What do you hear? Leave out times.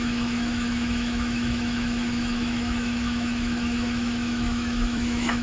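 A small electric motor whirring steadily.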